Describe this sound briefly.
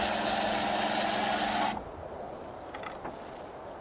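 Water spraying from a hand-held sprayer into a container, with an electric water pump humming steadily beneath it.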